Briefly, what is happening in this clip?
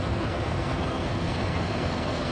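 Jet airliner engines at high thrust, heard across the airfield.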